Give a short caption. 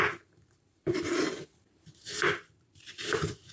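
Kitchen knife chopping peeled apples on a wooden cutting board.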